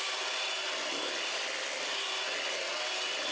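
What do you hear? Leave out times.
Electric hand mixer running steadily and loudly, its beaters whipping red velvet cake batter in a stainless steel bowl.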